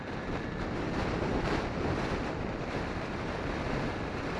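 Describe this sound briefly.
Steady, loud rush of air buffeting a small onboard camera's microphone, with a faint high steady whine.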